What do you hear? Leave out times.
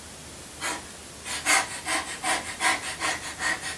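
A woman imitating a contented dog's panting.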